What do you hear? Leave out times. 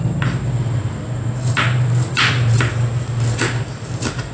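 Kitchen knife cutting garlic cloves and shallots on a plastic cutting board: irregular sharp taps of the blade meeting the board.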